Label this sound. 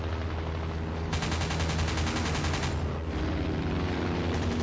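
aircraft engine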